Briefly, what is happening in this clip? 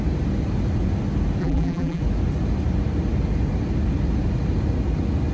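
Cabin noise of an Airbus A320 in flight, heard from a window seat over the wing: a deep, steady rumble of airflow and the jet engines, with a faint whine above it.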